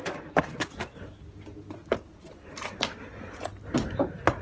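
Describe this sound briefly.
Irregular footsteps, shoe scuffs and hand slaps on concrete from people scrambling over a ledge and hurrying along a paved passage, with close knocks and rubbing from handling the camera.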